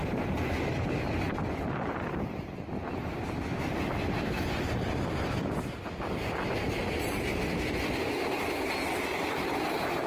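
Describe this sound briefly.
BNSF freight train passing close by.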